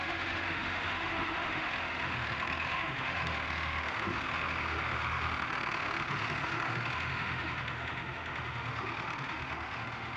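A farm tractor's engine running steadily as the tractor pulls a heavily loaded sugarcane trolley past at close range. It grows fainter over the last couple of seconds as the tractor moves off.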